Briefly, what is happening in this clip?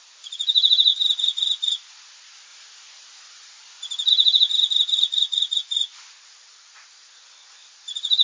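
A cricket singing.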